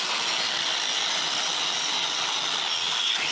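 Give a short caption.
Angle grinder with a thick grinding wheel running steadily, a loud, even whine, as it grinds into the steel shell of a concrete-filled Lally column to widen the cut line.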